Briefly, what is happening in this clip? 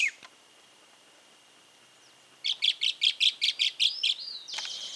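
Roadside hawk (taguató) calling.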